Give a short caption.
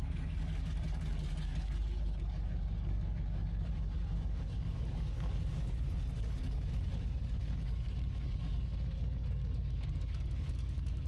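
Classic American V8 car engine running with a loud, steady low rumble.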